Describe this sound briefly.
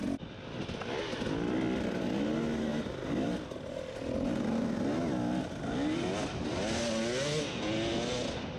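2018 Husqvarna TX 300 single-cylinder two-stroke dirt bike engine under hard riding, its pitch rising and falling again and again as the throttle is worked.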